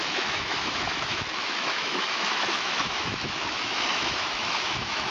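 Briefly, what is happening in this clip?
Sea water rushing and splashing along a sailing catamaran's hulls under way at speed, a steady hissing rush.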